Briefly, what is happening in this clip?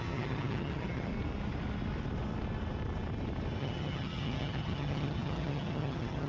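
A KA100 two-stroke kart engine at racing speed, its pitch climbing and falling through the laps.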